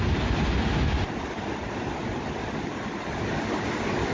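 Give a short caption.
Ocean surf breaking and washing on a beach, a steady rush.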